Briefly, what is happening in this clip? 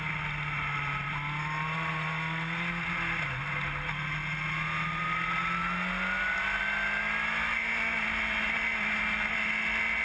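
Onboard sound of an inline-four sports bike engine on a racetrack, pulling hard through the gears. Its pitch rises and falls slowly.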